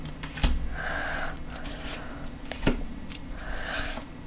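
Pokémon trading cards being slid one by one across each other in the hand: soft sliding swishes about a second in and again near the end, with faint light clicks of the card edges between them.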